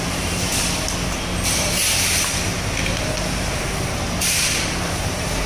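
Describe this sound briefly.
A steady low mechanical hum.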